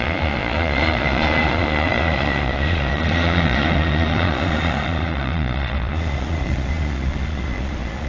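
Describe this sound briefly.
McDonnell Douglas MD-11F trijet freighter's engines at takeoff power through the takeoff roll and climb-out.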